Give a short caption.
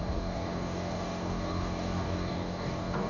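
Compressed-air paint spray gun hissing as it sprays.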